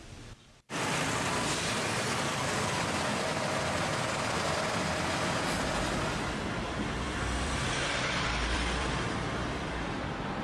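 Road traffic noise: a steady wash of passing vehicles that starts abruptly about half a second in, with a low rumble swelling as a heavier vehicle goes by around seven and a half to eight and a half seconds in.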